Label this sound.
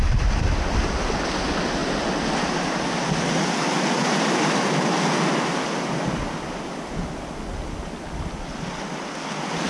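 ocean waves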